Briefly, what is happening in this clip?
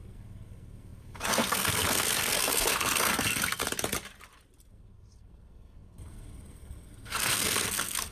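Objects crushed under a car tire.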